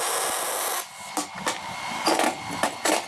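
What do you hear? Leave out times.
MIG welder laying short welds on 3/16-inch mild steel.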